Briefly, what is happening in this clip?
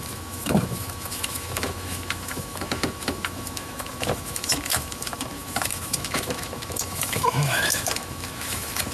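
Irregular clicks, taps and light rattles of metal and plastic parts as a fuel rail with four injectors is worked down into the injector holes of a 2.4 L Ecotec engine's intake manifold, with hoses and wiring pushed aside.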